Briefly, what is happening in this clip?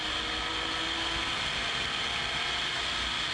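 Open-cockpit race car's engine at racing speed, heard from on board: its pitch climbs through each gear and drops back at each upshift, over a steady rush of wind and mechanical noise.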